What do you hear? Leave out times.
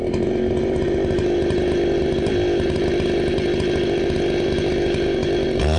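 Chainsaw idling steadily.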